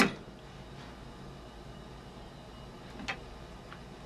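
A click-type torque wrench on a motorcycle rear wheel's sprocket bolts gives one sharp click about a quarter of a second in, the sign that a bolt has reached its set torque. A fainter metallic click follows about three seconds in, over a low steady hum.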